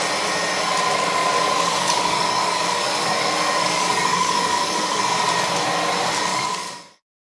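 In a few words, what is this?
vacuum cleaner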